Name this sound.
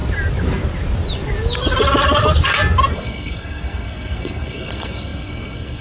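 bleat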